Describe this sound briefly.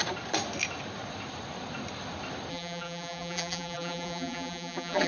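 Sharp clicks and light taps of a screwdriver and a metal M.2 heatsink cover as the cover is screwed back onto a motherboard. There are about eight scattered clicks.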